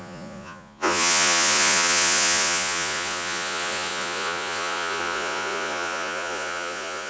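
Burning oil erupting as water hits it and flashes to steam: a sudden loud rushing whoosh about half a second in, loudest for a second or two, then easing into a long fading hiss.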